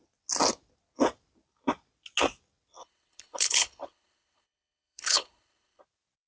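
A person chewing crunchy food close to a lapel microphone: a string of about seven crisp crunches, stopping about five seconds in.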